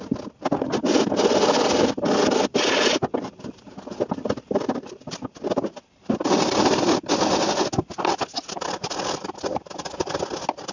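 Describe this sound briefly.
Hand sanding of a carbon fibre RC boat hull's cut-out to fit a jet pump: a long run of rough scraping strokes with short breaks between them.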